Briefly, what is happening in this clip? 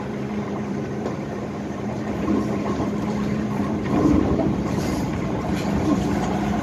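MTR M-Train electric multiple unit heard from inside the carriage while running, with a steady low hum.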